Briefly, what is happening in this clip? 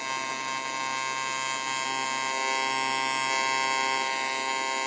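AC TIG welding arc on cast aluminum.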